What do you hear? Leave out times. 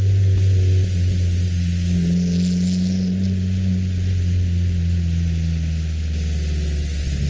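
2015 Subaru WRX's turbocharged 2.0-litre flat-four with a muffler-delete axle-back exhaust, being driven normally. The engine note sinks.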